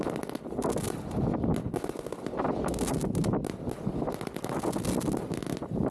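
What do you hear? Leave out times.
Fireworks display heard from within the firing site: a dense, unbroken barrage of bangs and crackling.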